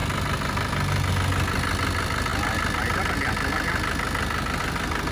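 Isuzu Hi-Lander's 2.5-litre turbodiesel engine idling steadily, heard up close with the bonnet open.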